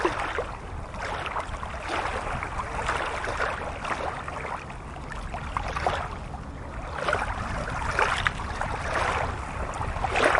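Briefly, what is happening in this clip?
Shallow stream running over rocks, with irregular splashes and gurgles over a steady low rumble.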